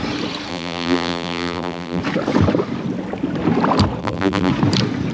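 Wind on the microphone and water lapping against a boat's hull, with two sharp clicks about a second apart near the end.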